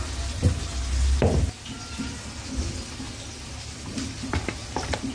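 Metal spoon stirring a thick eggplant and tahini mash in a plastic bowl, with scattered clicks and taps of the spoon against the bowl and a low rumble of handling in the first couple of seconds.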